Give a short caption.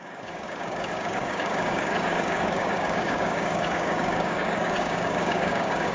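Film projector running.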